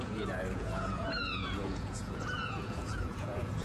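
Outdoor street ambience with indistinct voices of passers-by and a few short, high, falling calls over a steady low background rumble.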